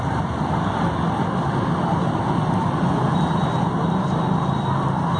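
Steady background noise with a constant low hum.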